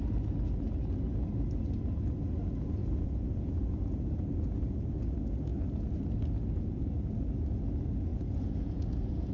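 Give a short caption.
Airbus A321neo jet engines and airframe rumbling during the takeoff roll, heard inside the cabin.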